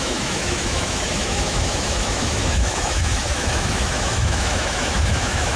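Waterfall rushing in a steady hiss of falling water, with a few brief low thumps.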